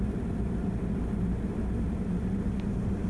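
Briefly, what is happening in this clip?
Steady low rumble and hum heard from inside a car's cabin, from the idling engine and the car wash's machinery.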